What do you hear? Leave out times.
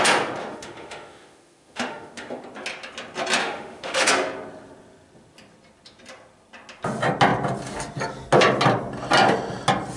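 A power tool working sheet metal, run in bursts.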